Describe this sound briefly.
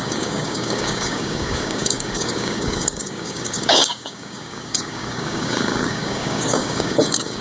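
Scattered light clicks and taps of a pencil being batted across a wooden tabletop by a cat's paws.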